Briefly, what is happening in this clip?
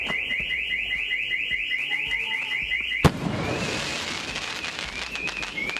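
Sky shot aerial firework shell launched from its tube with a sharp bang.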